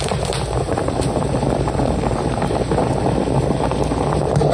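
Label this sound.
boiling pot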